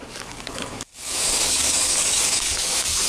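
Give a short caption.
A few light knocks and clatters.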